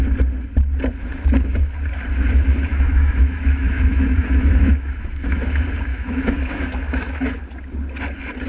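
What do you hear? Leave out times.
Wind buffeting a board-mounted camera's microphone in a heavy low rumble, over the rushing and splashing of breaking surf around a stand-up paddleboard riding a wave.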